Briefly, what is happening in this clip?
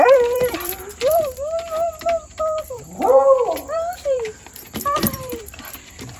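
Beagles whining and howling in excited greeting.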